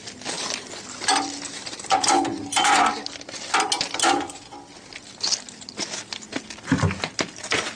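Irregular metal clinks and knocks as heavy steel tools are handled and set down, including a large hub-nut socket on a bar, with a few short ringing notes.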